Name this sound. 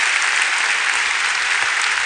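audience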